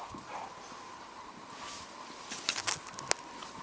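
Footsteps crunching in snow, uneven and soft, with a few sharp clicks in the last second or so.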